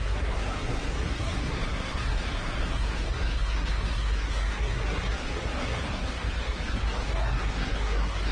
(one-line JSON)
{"title": "Athen, Piräus - walk from harbour to metro station", "date": "2016-04-05 21:30:00", "description": "a short walk from the pier to the metro station, with focus on the station ambience\n(Sony PCM D50, Primo EM172)", "latitude": "37.95", "longitude": "23.64", "altitude": "10", "timezone": "Europe/Athens"}